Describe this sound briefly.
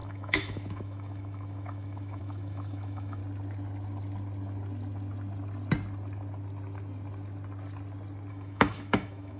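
Pot of bean and pork broth bubbling and sloshing as it is stirred and beans are tipped in, with a few sharp clicks of a utensil against the pot.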